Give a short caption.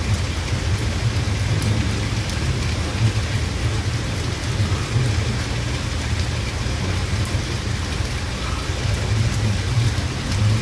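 Heavy rain falling steadily on trees and parked vehicles: an even hiss with scattered sharp drop ticks and a low rumble underneath.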